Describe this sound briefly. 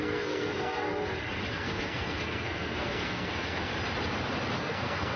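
Amtrak passenger train cars rolling past at speed, wheels running on the rails in a steady, loud rolling rattle.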